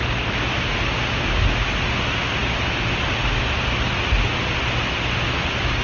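Steady background hiss with a faint low hum beneath it: the noise of a poor recording.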